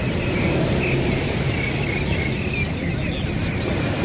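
Steady beach ambience of ocean surf washing in, with faint high chirps now and then over the low rumble.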